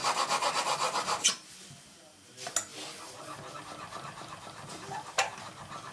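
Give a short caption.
Steel blade in a honing guide being rubbed back and forth on a sharpening stone in quick strokes.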